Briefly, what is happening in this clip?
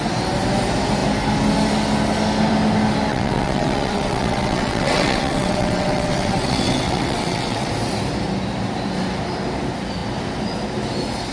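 Truck-mounted mobile crane's engine and hydraulics running steadily, with a whine of held tones that waver slightly in pitch.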